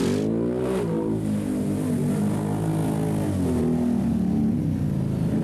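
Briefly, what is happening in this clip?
ATV engines revving up and down again and again.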